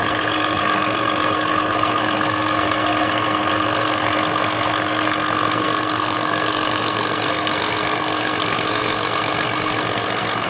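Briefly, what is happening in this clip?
Diesel engine of a Cat M322C mobile excavator running at a steady speed, heard close up in its open engine bay.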